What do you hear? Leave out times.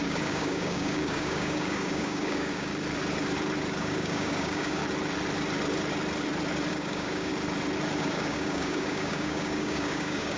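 Helicopter running on the ground, its turbine giving a steady whine over a fast, even beat of the rotor blades.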